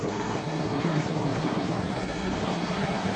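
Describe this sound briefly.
Firefighting helicopter flying overhead.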